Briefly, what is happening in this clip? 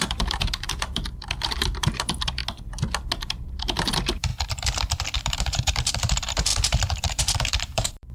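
Fast typing on an Acer laptop keyboard: a dense, continuous patter of key clicks with a few short breaks.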